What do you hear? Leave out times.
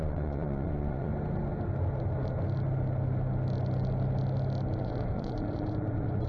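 1959 Daimler Ferret armoured scout car's Rolls-Royce six-cylinder petrol engine running at low road speed, heard from on board.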